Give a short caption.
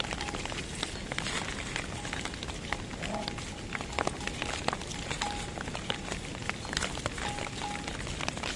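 A flock of sheep moving through brush.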